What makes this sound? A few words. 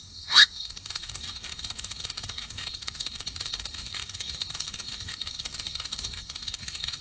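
motor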